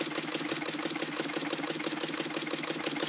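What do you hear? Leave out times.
A model wobble-plate engine with a brass flywheel runs steadily on compressed air, making a rapid, even beat.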